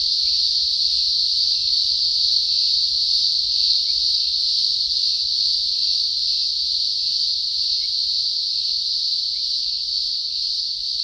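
Chorus of cicadas in a constant, high-pitched drone, easing off slightly near the end.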